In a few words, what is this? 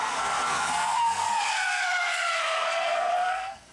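tire squeal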